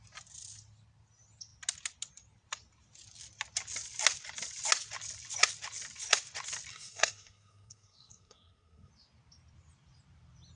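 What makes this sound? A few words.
air rifle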